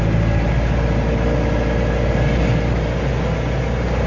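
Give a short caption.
Engine of a microbus running steadily, heard from inside the cabin as a loud, low drone.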